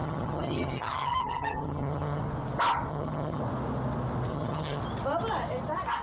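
Doorbell camera audio: a steady hum and hiss with a few brief calls, which may be voices or a dog. A single sharp click comes about two and a half seconds in.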